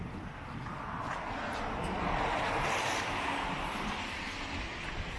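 A car driving past on a wet cobbled road, its tyre noise swelling to a peak about two and a half seconds in and fading away, over a steady rumble of city traffic.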